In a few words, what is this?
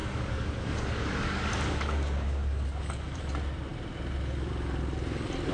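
motor vehicle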